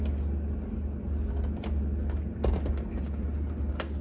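Hands fitting a rivet through the convertible top into the B-pillar frame hole: a few light clicks and rustles over a steady low hum.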